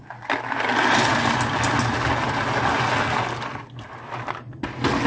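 Dry penne pasta pouring from a cardboard box into a steel saucepan of boiling water, a rattling rush of many small clicks lasting about three seconds, with a brief second rattle near the end.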